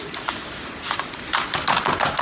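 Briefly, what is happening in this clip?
Hands working loose potting mix with perlite into a pot around a plant's roots: faint rustling and crackling.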